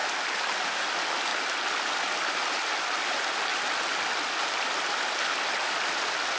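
Shallow river running over rocks in small rapids: a steady, even rush of water.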